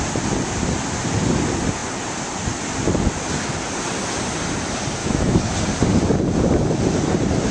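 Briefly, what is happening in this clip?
Large storm waves breaking and foaming over a rocky shore, a continuous heavy rush of surf. High wind buffets the camcorder's microphone throughout with low gusty thumps.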